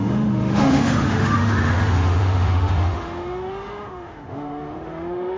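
Dodge Challenger pulling away hard from a dirt shoulder. The engine revs up, and about half a second in there is a burst of tyres spinning in the dirt. The revs drop at a gear change about four and a half seconds in, then climb again as the car goes off into the distance.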